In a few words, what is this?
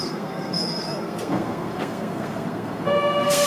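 train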